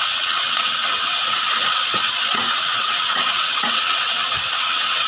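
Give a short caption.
Sliced beef and vegetables sizzling steadily on a hot tabletop grill pan, with a few sharp clicks of a stirring utensil against the pan.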